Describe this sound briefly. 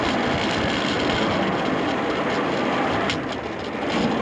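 Steel wheels of a hand-pushed rail trolley rolling along the railway track, a steady rumble and clatter with light clicks.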